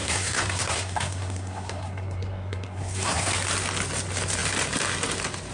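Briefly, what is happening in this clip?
Clear plastic bag and thin plastic gloves crinkling as crisp chiffon-cake rusk pieces are picked up and dropped into the bag, in stretches with short pauses. A low steady hum runs underneath.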